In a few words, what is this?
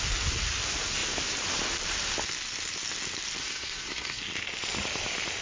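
frying food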